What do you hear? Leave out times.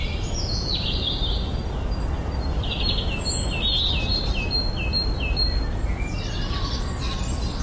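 Early-spring birdsong.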